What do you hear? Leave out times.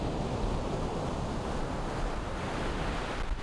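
Ocean surf breaking and washing up the beach, with wind buffeting the microphone.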